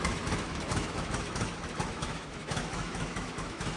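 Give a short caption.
John Deere Model D's two-cylinder engine running.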